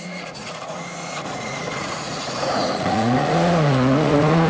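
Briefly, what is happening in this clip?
Rally cars at full throttle on a gravel stage, engines revving up and dropping in pitch through gear changes, with gravel spraying from the tyres.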